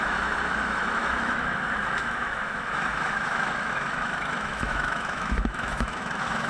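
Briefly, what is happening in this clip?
Go-kart engine running steadily at racing speed, heard on board the kart, its pitch rising and falling a little through the laps.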